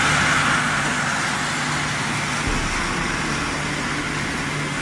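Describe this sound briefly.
Steady machinery noise, such as that of a steel-rolling factory.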